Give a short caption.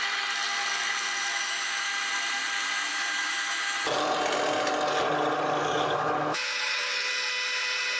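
Drill press boring holes through a metal plate: the motor's steady whine and the bit cutting metal. It comes in several short stretches joined by abrupt cuts, each holding a slightly different pitch.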